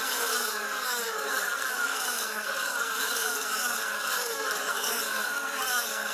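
Several DTM race cars' 4.0-litre V8 engines at racing speed, overlapping, their pitch falling again and again as the cars come past.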